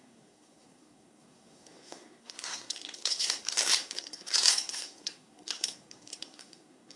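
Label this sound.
snack wrapper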